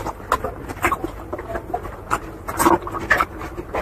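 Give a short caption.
Close-miked chewing and lip smacking of a person eating pork curry and rice by hand.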